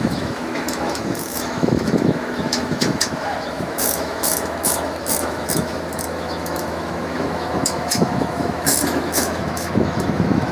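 A series of sharp metallic clicks and taps as a screwdriver works the fasteners on the sheet-metal cabinet panel of a ground air-conditioning unit, over a steady machinery hum. The sharpest clicks come about two and a half seconds in and again about seven and a half seconds in.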